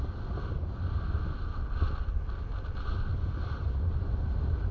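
Airflow buffeting the microphone of a camera carried by a paraglider pilot in flight: a steady low rumble with an airy hiss that swells a little about two seconds in.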